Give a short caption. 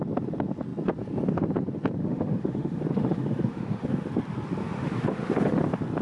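Wind buffeting the microphone of a camera moving along a road: a steady low rumble shot through with irregular crackles and flaps.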